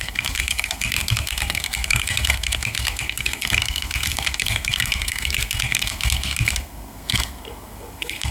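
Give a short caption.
Fast typing on a Corne split mechanical keyboard with Gateron Oil King linear switches and XDA-profile PBT keycaps.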